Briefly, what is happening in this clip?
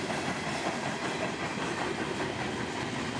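Freight cars of a mixed manifest train rolling past at close range: steady rumble and rush of steel wheels on the rails, with occasional knocks and a faint high steady whine.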